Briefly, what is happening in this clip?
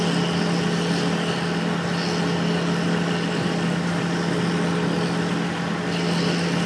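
1992 Toyota Camry's 3.0-litre V6 (3VZ-FE) idling steadily under the open hood, with no revving.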